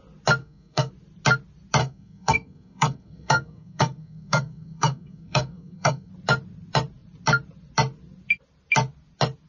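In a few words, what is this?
metronome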